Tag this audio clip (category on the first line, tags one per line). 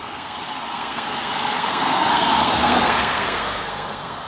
Sound effects > Vehicles
field-recording
car
tampere